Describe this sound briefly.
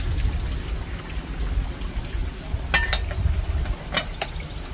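Water being poured and splashing.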